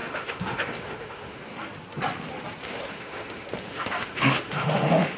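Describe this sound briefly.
Huskies and a black Labrador playing.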